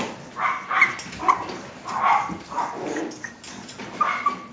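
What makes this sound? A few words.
puppy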